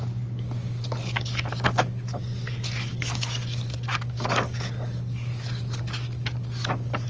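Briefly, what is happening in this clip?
Pages of a paperback picture book being turned and handled.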